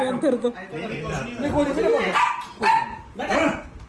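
A dog barking, two loud, short barks a little past halfway through, mixed with people's voices.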